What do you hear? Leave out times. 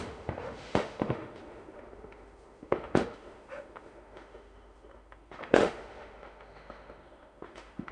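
Fireworks and firecrackers going off at irregular intervals.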